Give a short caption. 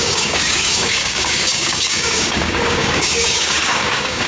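Loaded CSX covered hopper cars of a grain train rolling past, their wheels clattering steadily over the rail joints.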